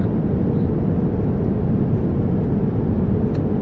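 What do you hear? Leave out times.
Jet airliner cabin noise in cruise, heard inside the cabin.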